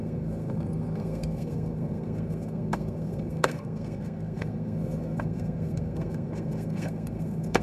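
Sharp clicks and taps of the ABS sensor wire being pulled from its plastic retainer clips by hand, two of them louder, about four seconds apart, over a steady low hum.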